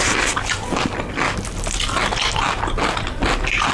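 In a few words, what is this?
chewing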